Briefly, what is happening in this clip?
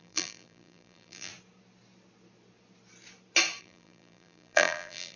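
Metal fork clinking against an aluminium bowl and roasting tray as boiled potatoes are lifted out and set down: about six irregular clinks, the last ringing briefly.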